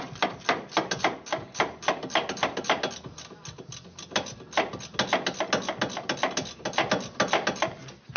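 Socket ratchet clicking rapidly, several clicks a second, as it backs out the 17 mm lower caliper slide-pin bolt on a rear disc brake. The clicking stops shortly before the end with a brief rattle.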